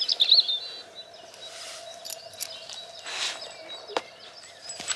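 Songbirds chirping in the background, most busily in the first second, over a faint steady hum, with a couple of light clicks near the end.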